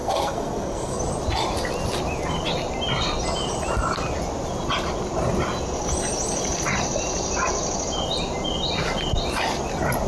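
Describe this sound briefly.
Two dogs playing on a lawn, with occasional dog sounds and short clicks over a steady outdoor background. Clusters of high chirps come and go.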